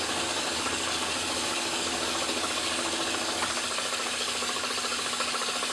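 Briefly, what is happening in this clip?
Atlas Craftsman metal lathe running steadily, its drive and gears making a constant mechanical whine, while a parting tool is fed into the spinning quarter-inch hex brass stock to part off the gland nut.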